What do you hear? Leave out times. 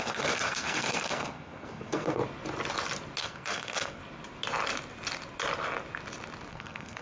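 Foil snack bag crinkling in irregular bursts as it is handled and Ottotto crackers are shaken out of it into a cup of udon.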